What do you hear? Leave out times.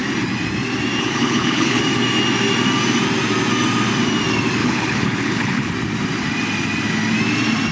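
Caterpillar motor grader's diesel engine running under load while it blades loose dirt, a steady low hum with a high whine that slowly rises and falls.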